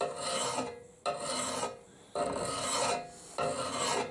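Flat hand file drawn across the steel axe bit of a Pulaski held in a vise, grinding down chips in the edge. Four strokes about a second apart, each starting sharply and fading out.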